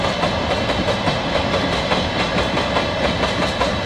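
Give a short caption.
A Chichibu Railway ore freight train of black hopper wagons rolling steadily past, its steel wheels clattering on the rails in a continuous run.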